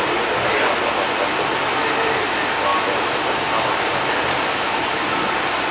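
Steady room noise of a large hall with amplified microphones: an even hiss with no speech, and a couple of faint, brief high-pitched sounds about one and a half and two and a half seconds in.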